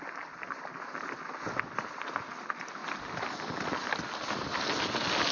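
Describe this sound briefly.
Tyres of two gravel bikes crunching and rattling over loose stones, with many small clicks of grit and pebbles, growing louder as the bikes approach.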